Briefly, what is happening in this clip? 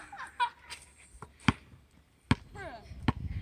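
A basketball bouncing on an asphalt court: irregular thuds throughout.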